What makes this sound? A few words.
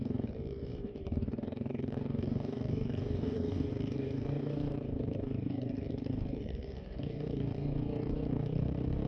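dirt bike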